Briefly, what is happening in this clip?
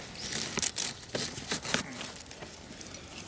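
Handling noises in a fabric folding wagon: rustling and crinkling of fabric and a plastic bag as a leash and straps are tied, with scattered clicks and knocks.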